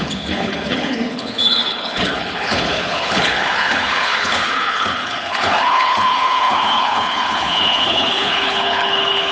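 Basketball game heard from the stands of an indoor arena: crowd voices and noise with the thuds of the ball bouncing on the court. From about halfway, several long held tones sound over the crowd.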